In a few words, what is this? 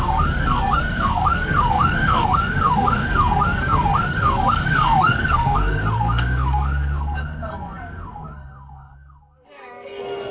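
ambulance siren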